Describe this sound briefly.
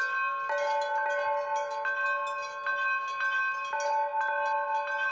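Metal chimes ringing, struck again and again at irregular moments, a handful of fixed pitches sounding on together.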